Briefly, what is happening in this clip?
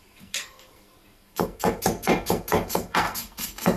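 Knife chopping an onion on a cutting board.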